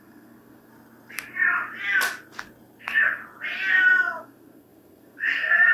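A domestic cat meowing repeatedly: about five drawn-out meows in three groups, the last nearly a second long. She is calling because her companion cat is not beside her.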